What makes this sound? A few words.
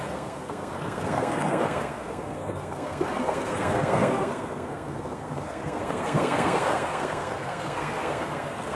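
ocean waves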